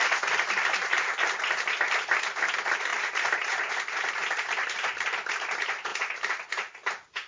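Audience applauding: dense clapping that thins out near the end, with a few last separate claps before it stops.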